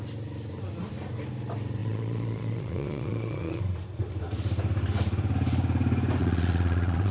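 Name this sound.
engine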